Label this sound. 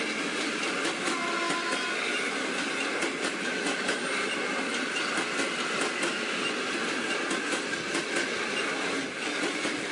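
passenger train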